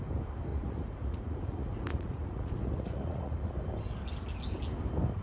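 Outdoor ambience: a steady low rumble with a few faint bird chirps about three and a half to four and a half seconds in, and a single sharp click about one and a half seconds in.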